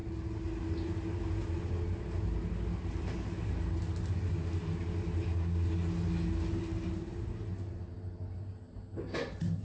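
Lift car travelling between floors, heard from inside the car: a steady low rumble with a held hum as it starts off, runs and slows. Near the end come a couple of clicks and a knock as the car stops.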